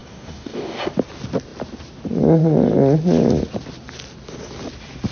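A blue-and-gold macaw makes one low, wavering call lasting about a second and a half, starting about two seconds in. Short clicks come before and after it.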